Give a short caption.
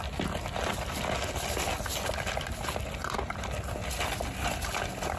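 Dogs and puppies eating from plastic bowls: an irregular run of short chewing and lapping clicks and smacks, with the bowls now and then knocking and scraping on the ground.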